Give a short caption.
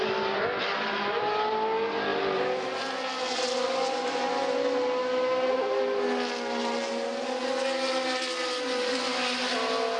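Several historic Formula 1 cars at racing speed, the March 751's Ford-Cosworth DFV V8 among them, their engine notes overlapping. The pitch climbs as they accelerate through the gears and drops as they brake and change down for the corner, again and again.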